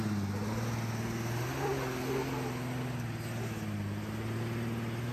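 Jeep Cherokee XJ's engine working under load as it crawls up a steep rock face, its revs rising and falling a little.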